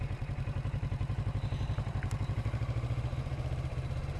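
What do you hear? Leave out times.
A few faint clicks.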